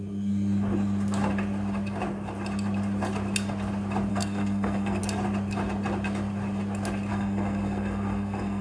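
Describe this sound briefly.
Front-loading washing machine's drum motor running with a steady low hum as it turns the drum, the laundry tumbling inside with many soft knocks.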